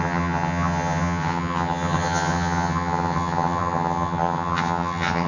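Emergency-vehicle siren with a fast warble, its pitch swinging up and down about three times a second without a break, over low road-traffic rumble.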